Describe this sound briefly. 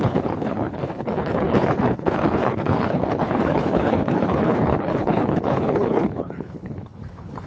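Wind buffeting the microphone over the rumble and crunch of travel along a bumpy gravel road, with many small sharp clicks.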